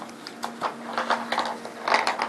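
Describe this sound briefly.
A dog working a Dog Brick puzzle toy.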